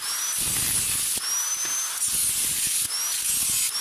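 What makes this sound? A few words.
angle grinder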